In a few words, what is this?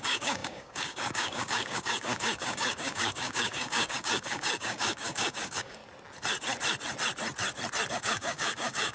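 hand saw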